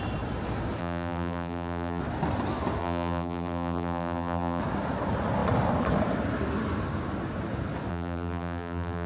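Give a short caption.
City street ambience: a steady hum of road traffic, broken by a few sharp knocks and light clinks.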